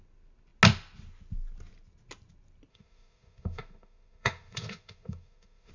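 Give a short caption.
A series of knocks and taps as a clear acrylic block and paper pieces are handled and set down on a cutting mat.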